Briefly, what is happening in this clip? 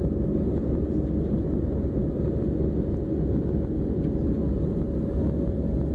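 Jet airliner cabin noise in flight: the engines and the rushing airflow heard from a window seat as a steady low roar, with a faint steady hum over it.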